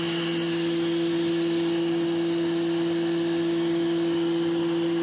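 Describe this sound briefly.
PF16 combination woodworking machine running in its planer-thicknesser mode: a steady motor and cutterhead hum.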